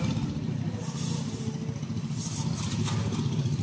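Several small go-kart engines running together in a steady, low, rapidly pulsing drone.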